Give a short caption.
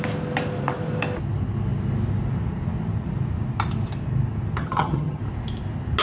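Kitchen knife chopping Spam into cubes on a wooden cutting board.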